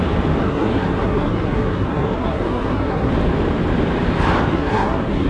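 Steady road and wind noise of a car driving.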